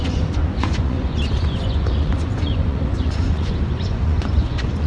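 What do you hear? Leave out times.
Tennis rally on a hard court: scattered sharp racket strikes and ball bounces, some loud and close, some faint from the far end, over a steady low background rumble.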